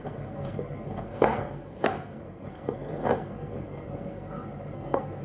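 Kitchen knife chopping shallots on a plastic cutting board: a handful of separate, unevenly spaced knocks of the blade on the board.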